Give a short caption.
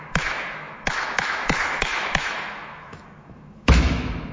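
Basketball dribbled on a sports hall floor in a changing rhythm, each bounce ringing out in the hall's echo.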